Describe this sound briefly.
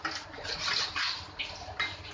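Utensils scraping and knocking against a nonstick frying pan as a thick, crumbly mixture of ground melon seeds and sugar syrup is stirred, with several sharper knocks.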